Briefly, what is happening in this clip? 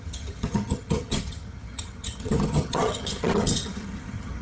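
Unboxing a sealed Panini Immaculate Baseball hobby box by hand: shrink-wrap plastic cut and pulled off, the cardboard lid lifted and the small card box inside taken out. Irregular rustling with scattered clicks and small knocks.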